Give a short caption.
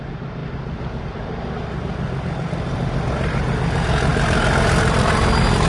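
Class 37 and Class 50 diesel locomotives (37403 and 50008) hauling a railtour approach and pass at speed.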